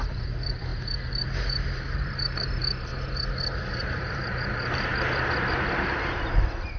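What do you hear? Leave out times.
Meadow insects chirping with a steady high trill that pulses in quick rhythmic runs, over a low continuous rumble.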